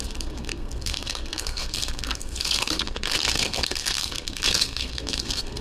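Thin plastic shrink wrap being peeled off a plastic Mini Brands capsule ball, crinkling and crackling, loudest from about two to four and a half seconds in.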